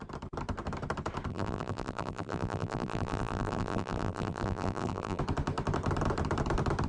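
A school bench rattling in a fast, steady clatter of many knocks a second, growing louder throughout: a student trembling with fear so hard that his seat shakes.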